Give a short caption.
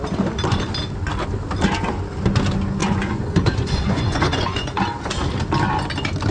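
Reverse vending machines taking in empty bottles and cans: an intake motor hums steadily while glass bottles and aluminium cans clink, knock and rattle through the machines in a quick, irregular stream of clicks.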